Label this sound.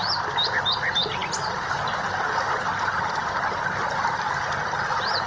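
birds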